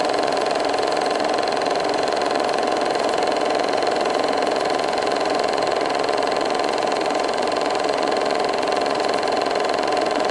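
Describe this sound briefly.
Film projector running with a steady mechanical whir.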